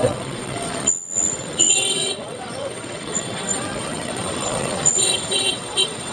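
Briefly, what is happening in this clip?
Vehicle horn tooting over street noise and voices.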